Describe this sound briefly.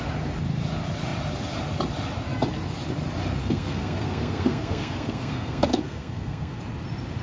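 Street traffic ambience: a steady low rumble of passing vehicles, with scattered short clicks and knocks.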